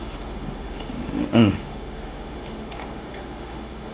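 A person chewing a mouthful of food, with faint wet mouth clicks, and one brief low vocal sound about one and a half seconds in.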